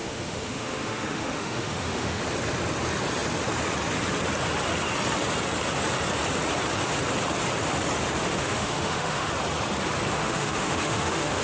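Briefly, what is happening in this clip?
Water rushing over rocks in a shallow stream below a waterfall.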